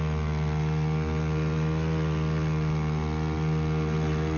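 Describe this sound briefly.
Mini speedboat's engine running under way.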